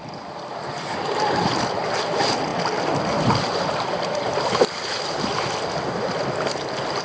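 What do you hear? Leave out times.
Wind buffeting the microphone and choppy water lapping and slapping against a plastic sit-on-top kayak's hull, with frequent small irregular slaps and splashes.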